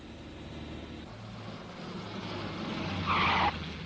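Car engine running steadily during a chase, with a short tyre squeal about three seconds in, the loudest moment.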